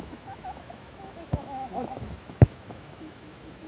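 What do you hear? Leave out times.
A volleyball being struck during a beach volleyball rally.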